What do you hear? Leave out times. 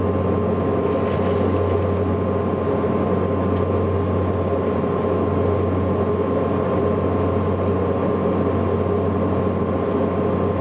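Steady cabin drone of a Saab 340B's twin General Electric CT7-9B turboprops and propellers during descent for landing, heard from inside the cabin beside the wing: a low propeller hum with a steady whine above it.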